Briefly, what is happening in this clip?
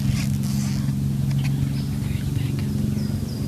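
A steady low hum, with a few faint high chirps over it.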